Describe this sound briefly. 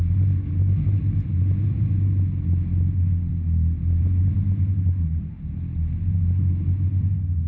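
Wind buffeting a GoPro Hero HD 2 flying on a stunt kite's lines, a loud low rumble on the camera's microphone.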